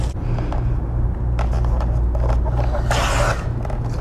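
Sheets of patterned paper handled and slid across a paper trimmer: soft paper rustles and scratches, with one louder scrape lasting about half a second about three seconds in.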